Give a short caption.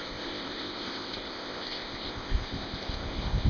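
Rushing noise of riding: wind buffeting the microphone and mountain-bike tyres rolling on tarmac.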